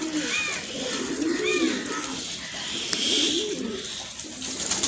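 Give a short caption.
A flock of domestic high-flying pigeons cooing, several birds overlapping in a continuous run of rising-and-falling coos.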